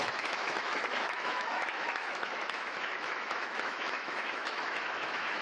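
Audience applauding, breaking out all at once and keeping up at a steady level.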